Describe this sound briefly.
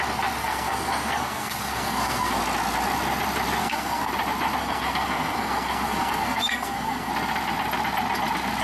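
Shantui DH17C2 bulldozer's diesel engine running with a rapid, even pulsing.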